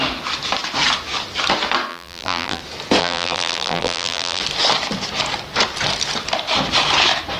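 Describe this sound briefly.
Plastic-wrapped firecracker packets crinkling and a cardboard box rustling as hands rummage through it and lift packets out.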